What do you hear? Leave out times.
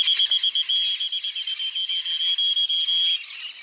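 A large flock of green-cheeked conures squawking and chattering all at once, a dense shrill noise of many overlapping calls.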